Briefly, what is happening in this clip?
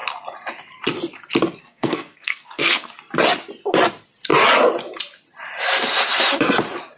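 Close-miked eating of chilli oil noodles: irregular chewing and mouth clicks.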